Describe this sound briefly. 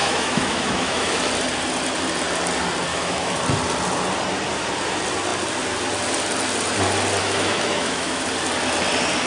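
Shark Navigator upright vacuum running on carpet and sucking up crunchy debris, with a few sharp clicks as bits are drawn in.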